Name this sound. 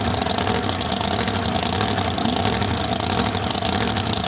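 drag car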